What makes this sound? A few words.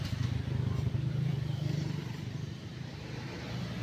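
vehicle engine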